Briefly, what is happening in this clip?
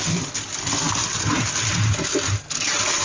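Loud crinkling of the clear plastic protective film on a diamond painting canvas as hands lift it and press it back down. It comes in several surges with short lulls between them.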